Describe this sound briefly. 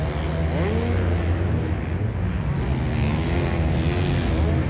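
Motocross dirt bike engines revving up and down through the gears as the bikes race around the track.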